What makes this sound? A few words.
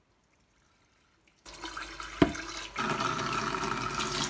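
running water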